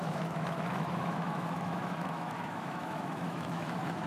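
SpaceX Super Heavy booster's Raptor engines firing in the landing burn, down to three engines for the tower catch: a steady, low, noisy rumble.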